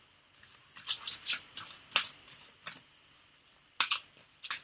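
Tarot cards being handled and shuffled by hand: several faint, short swishes of card against card, in small clusters.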